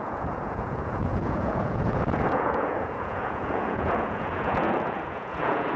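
Twin-engine jet aircraft flying overhead: a steady rushing rumble from its engines.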